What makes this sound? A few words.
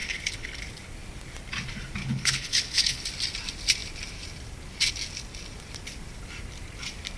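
animal footsteps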